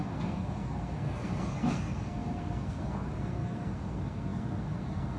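Low, steady rumbling noise of a sampled field recording, with a single click about one and a half seconds in and a faint steady tone from about halfway on.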